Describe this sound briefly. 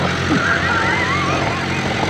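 A tractor's engine idling steadily, an even low hum.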